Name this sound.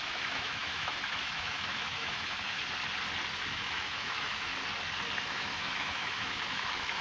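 frying food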